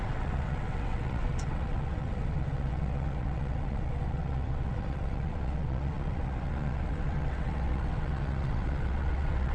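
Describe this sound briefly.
Inside a semi truck's cab at highway speed: a steady low drone of the diesel engine mixed with tyre and road noise.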